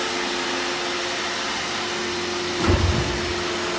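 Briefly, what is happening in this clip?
iRobot Roomba e5 robot vacuum cleaning a wooden floor: a steady two-note motor hum over an even suction rush.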